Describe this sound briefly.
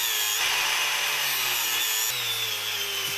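Air-powered die grinder with a small sanding disc running at high speed and grinding into hard black plastic. It makes a high whine over hissing air, and the pitch wavers as the disc bites.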